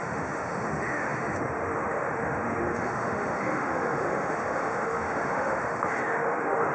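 Gulls giving a few short calls, around a second in and again near the end, over the steady drone of a helicopter flying among them. A single sharp click comes about five and a half seconds in.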